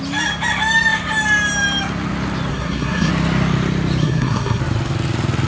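A rooster crows once, one long call of about a second and a half that falls slightly at the end. Under it an engine drones steadily throughout.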